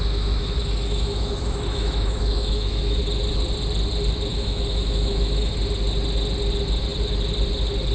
basel, dreispitz, lüftung an bahngleisen
abends im bahn- und verladegelände dreispitz, die aussenlüftung eines kühlgebäudes an den bahnanlagen
soundmap international
social ambiences/ listen to the people - in & outdoor nearfield recordings